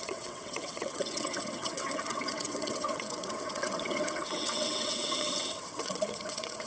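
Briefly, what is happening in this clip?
Scuba diver breathing through an open-circuit regulator underwater.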